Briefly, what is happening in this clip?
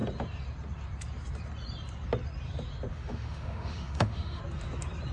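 Scattered light clicks and knocks of gloved hands working the plastic parts at the back of a 2005 Audi A3's headlight in the engine bay, over a low steady outdoor rumble.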